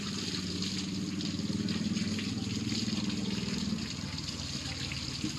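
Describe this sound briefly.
Tap water running hard from a wall tap and splashing over a rooster being bathed under it, spattering onto the ground and a plastic bucket.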